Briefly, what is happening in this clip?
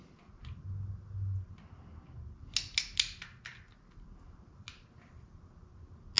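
A click-type torque wrench clicking as camshaft retainer plate bolts on an LS engine block are tightened to 18 foot-pounds.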